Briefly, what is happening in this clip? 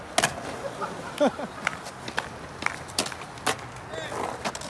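Skateboard wheels rolling on smooth concrete with a steady rumble, broken by several sharp clacks of the board.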